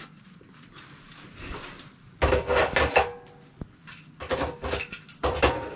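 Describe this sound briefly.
Metallic clanking and knocking as stainless-steel corny kegs and their fittings are handled and set upside down on a keg washer. The clatters come in several short clusters.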